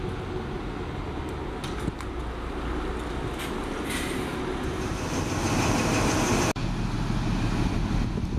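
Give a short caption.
Single-deck bus engine running as the bus pulls into a bus station and comes close, growing louder, over traffic noise.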